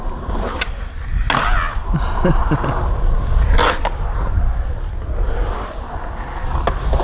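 Skateboard wheels rolling on a concrete skatepark bowl, a steady low rumble, broken by a few sharp clacks of the board hitting the concrete, the loudest about one and a half and three and a half seconds in.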